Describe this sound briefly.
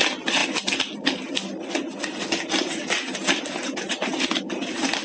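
Plastic courier mailer and packing tape being torn open and crinkled by hand.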